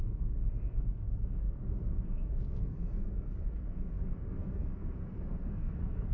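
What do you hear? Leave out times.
Car driving through city traffic: a steady low rumble of engine and road noise, with faint passing traffic sounds over it.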